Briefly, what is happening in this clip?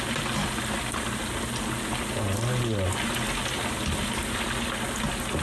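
Grated taro and cassava cakes deep-frying in a large pot of hot oil: a steady bubbling sizzle with scattered pops and crackles.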